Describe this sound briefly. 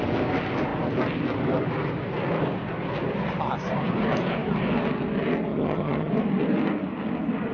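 Jet engine roar of USAF Thunderbirds F-16 fighters flying overhead and away.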